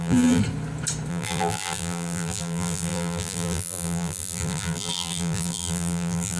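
Metal serving tongs and eating utensils clinking and tapping against noodle bowls: a string of sharp, irregular clinks scattered through, the loudest about two seconds in.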